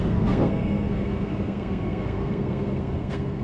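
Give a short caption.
A vehicle's engine idling steadily with a low, even hum. Two brief clicks come through over it.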